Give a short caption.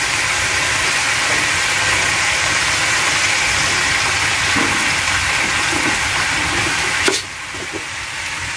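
A wok of clams and black snails sizzling steadily on the fire while seasonings are added.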